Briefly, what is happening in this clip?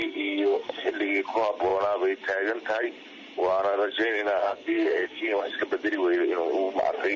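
Speech only: a single voice narrating a news report, with nothing else to be heard.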